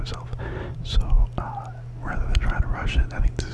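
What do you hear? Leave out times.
Close-miked whispered speech, with many small sharp clicks between words and a steady low hum underneath.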